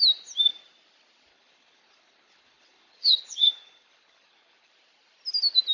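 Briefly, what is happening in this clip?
Male blue-and-white flycatcher singing.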